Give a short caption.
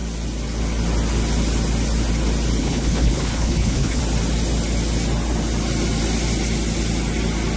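Automatic sanding machine for bits running.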